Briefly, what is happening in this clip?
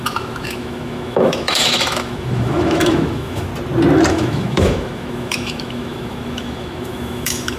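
Glass jars and a metal spoon clinking and tapping on a kitchen counter while pickle relish is spooned into a bowl of potato salad.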